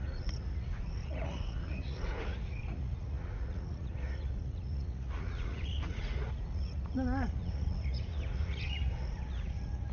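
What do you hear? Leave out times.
Open-field ambience.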